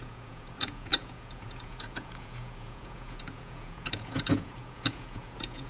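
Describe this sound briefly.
Needle-nose pliers crushing an old graphite roller off a Lionel KW transformer's control arm: scattered sharp clicks and small crunches as the metal jaws bite and the brittle graphite breaks away.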